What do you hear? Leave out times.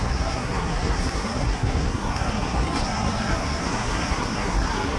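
Wind buffeting the microphone of a moving bicycle over steady street and traffic noise, a constant low rumble with a hiss above it.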